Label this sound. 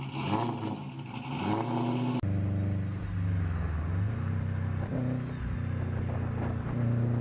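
car engine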